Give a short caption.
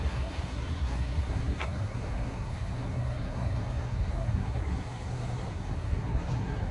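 A car engine idling: a steady low hum under even outdoor background noise.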